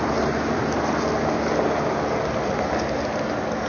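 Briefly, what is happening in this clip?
Jeep Wrangler Rubicon's engine running steadily as it crawls slowly over a rocky trail, growing louder as it draws near, with tyres crackling over leaf litter and rocks.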